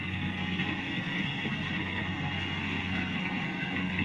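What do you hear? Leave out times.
Rice combine harvester's diesel engine running steadily under load as it harvests, growing slowly louder as it approaches.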